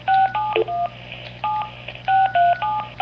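Telephone keypad touch-tones: a string of about ten short two-note beeps, one per key pressed, as a phone number is dialed to place a call.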